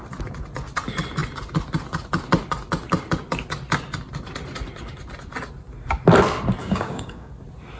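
Light clicking and tapping, about four or five a second, from a cardboard product box being handled close to the microphone, then a single loud thump about six seconds in.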